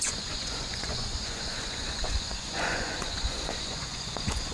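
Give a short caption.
Steady high-pitched chorus of insects, crickets or cicadas, chirring without a break, with a few isolated sharp clicks.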